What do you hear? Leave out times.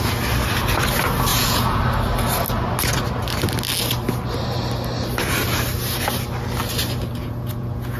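Pages of a large paperback coloring book being turned by hand one after another.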